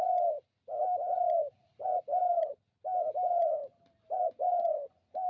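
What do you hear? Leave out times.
Spotted dove cooing.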